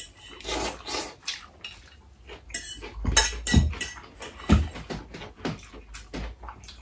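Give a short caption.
Fork clinking and scraping against a plate while eating, in many short, irregular clinks with brief gaps between them.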